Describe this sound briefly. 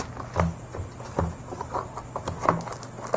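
Scissors snipping through the plastic wrapping on a cardboard box: irregular clicks and light knocks.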